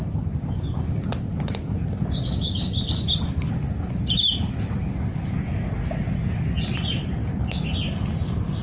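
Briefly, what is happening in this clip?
Short bird chirps in the background.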